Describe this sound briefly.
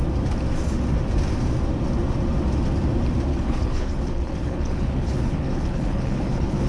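Steady low road and engine rumble heard from inside a moving motorhome's cab, driving through a road tunnel.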